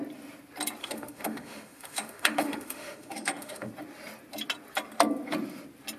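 Pipe wrench clicking and ratcheting on the threaded nose of an MTV spring park brake chamber as the chamber is unscrewed from the brake housing by hand in short strokes, after being broken loose with a hammer. Irregular sharp metal clicks come every fraction of a second.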